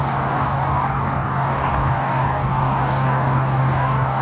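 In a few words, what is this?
ambient noise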